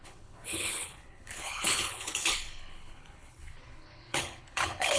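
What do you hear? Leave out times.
Steel pressure cooker and its lid being handled.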